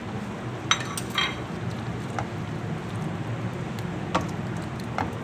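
Spatula stirring a watery potato curry in a pan, with about six light knocks and scrapes against the pan over a low, steady hiss.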